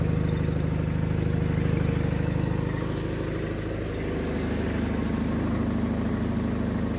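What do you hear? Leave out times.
John Deere 420 garden tractor's Onan two-cylinder engine running steadily after a drive shaft replacement.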